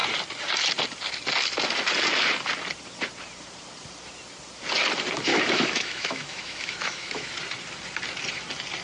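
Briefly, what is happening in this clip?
Scattered scuffs and rustles.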